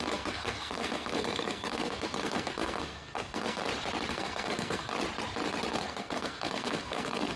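Fireworks display: aerial shells bursting overhead in rapid, continuous bangs and crackling, with a brief lull about two and a half seconds in.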